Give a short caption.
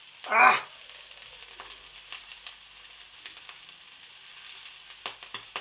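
Skewers of chorizo, foie gras and tomato sizzling in hot fat in a small non-stick frying pan, with light clicks of silicone tongs against the pan as they are turned.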